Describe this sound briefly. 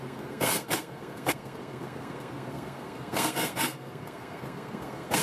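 Industrial coverstitch machine sewing with a single needle.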